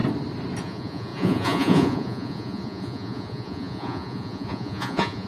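The truck's steel loading ramp being handled: knocks and scrapes, with a louder noisy rush about one and a half seconds in and two sharp clicks near the end.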